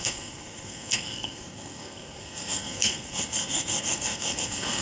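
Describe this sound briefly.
Footsteps on a gravel path.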